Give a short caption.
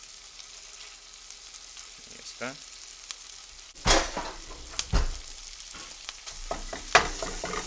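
Beef chorizo sizzling faintly in a frying pan.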